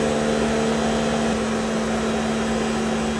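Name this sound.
hum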